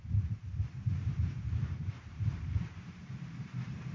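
Low, uneven rumble of background noise with a faint hiss above it, and no speech.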